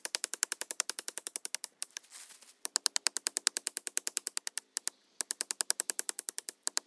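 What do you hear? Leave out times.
Stone axe chopping a black walnut sapling's trunk: a few separate blows.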